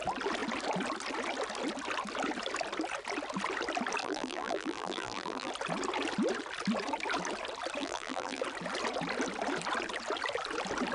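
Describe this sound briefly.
Gentle lake waves lapping, a continuous fine splashing and trickling with no pauses and no distinct wave breaks.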